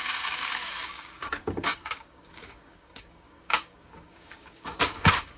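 Cordless electric screwdriver running, winding down and stopping about a second in as a screw comes out. Then a scatter of light clicks and knocks as the tool is set down and the RC truck is handled and turned over, with the loudest knock about five seconds in.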